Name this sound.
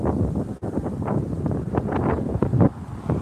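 wind noise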